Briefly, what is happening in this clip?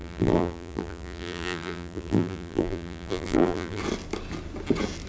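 Hands working a boxed Pop! vinyl figure in a clear plastic protector case to get it open: a handful of sharp clicks and knocks.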